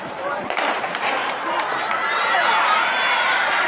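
Starting pistol fired once, under a second in, starting a kids' sprint race. A crowd's shouting and cheering then builds and grows louder.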